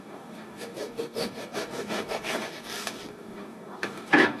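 A kitchen knife sawing through a whole brinjal (eggplant) against a cutting board: a run of short rasping strokes, about three or four a second. Near the end there is a single sharp knock, louder than the strokes.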